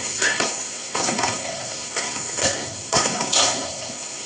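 A metal spoon stirring and scraping shrimp, onions, garlic and green chili around an aluminium pot, with several clinks against the pot's side over a faint sizzle of the food frying.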